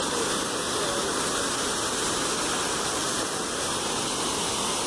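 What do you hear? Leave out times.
Steady rushing of a waterfall, Pandav Falls, its water cascading about 30 m over rock ledges into a pool.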